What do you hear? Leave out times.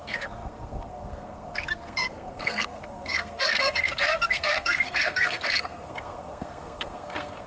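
Manual half-moon lawn edger cutting grass along a concrete edge.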